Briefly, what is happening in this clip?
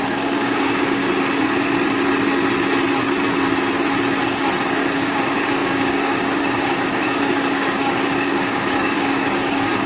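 Hamilton Beach 58175 800-watt blender with a glass jar blending a green smoothie: a short click.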